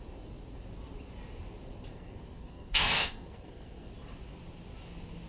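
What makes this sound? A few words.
spray gun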